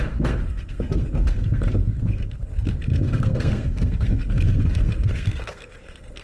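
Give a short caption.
An electric scooter's wheels rattle and bump over a bridge deck.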